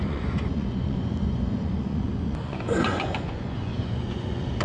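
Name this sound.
recovery machine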